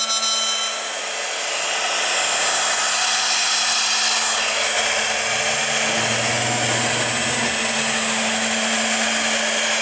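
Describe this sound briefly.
Electric spindle of a CNC aluminum-profile drilling and milling machine running with a steady whine of several tones.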